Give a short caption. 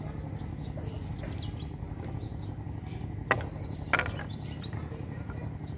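Steady low drone of a boat engine running on the river.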